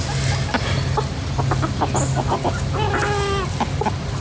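Chickens clucking quietly in short, scattered calls, with one longer drawn-out call about three seconds in.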